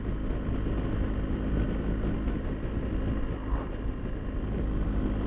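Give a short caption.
BMW R1250 GS boxer-twin engine running at a steady cruising pace while riding, heard through a steady rush of wind on the microphone.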